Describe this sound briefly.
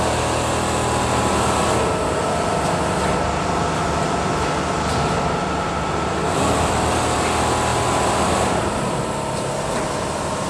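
Richpeace automatic sewing machines running together as a steady mechanical whir with several held tones.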